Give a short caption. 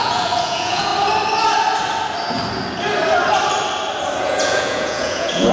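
A basketball bouncing on a hardwood gym floor during live play, amid indistinct voices, all echoing in a large hall.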